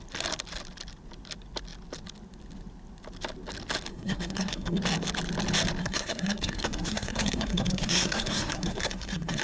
Lithuania, piece of cardboard on Maneiciai mound - piece of cardboard on Maneiciai mound
recorded with contact microphones. found object: piece of cardboard in wind